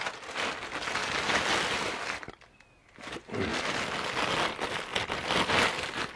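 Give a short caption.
Clear plastic packaging bag crinkling and rustling as a folded light-stand tripod is pulled from it and unwrapped.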